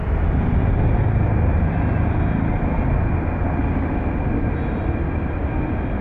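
Steady rumble of road traffic, an even wash of noise with no single vehicle standing out.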